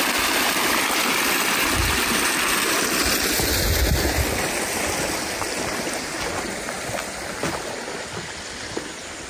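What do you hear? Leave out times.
A shallow river running low.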